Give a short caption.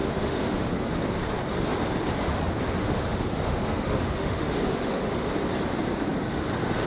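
Wind rushing over the microphone of a camera mounted outside a moving car, mixed with steady road and tyre noise from driving on broken asphalt.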